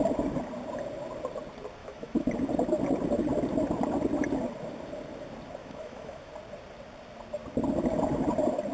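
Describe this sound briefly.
Scuba diver breathing through a regulator underwater.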